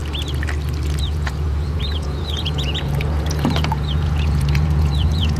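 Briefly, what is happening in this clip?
Pekin ducklings peeping in short, falling chirps while paddling and splashing in a shallow tub of water.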